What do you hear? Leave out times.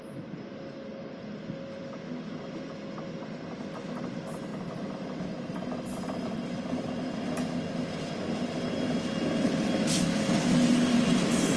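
Diesel freight locomotives, an EMD SD70MAC and a GE ET44C4, growing louder as they pull past, with a steady engine tone that drops in pitch as they go by. Empty coal hopper cars roll past after them.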